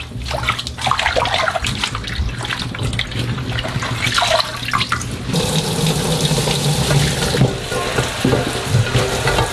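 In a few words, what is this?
water tap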